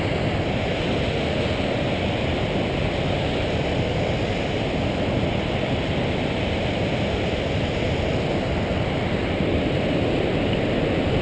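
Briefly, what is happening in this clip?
Steady rush of a whitewater creek cascading over rocks, a constant even roar of water.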